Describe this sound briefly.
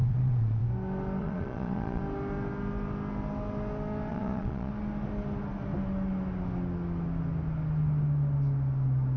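Peugeot 208 Racing Cup race car's turbocharged four-cylinder engine at racing speed, heard from inside the cabin.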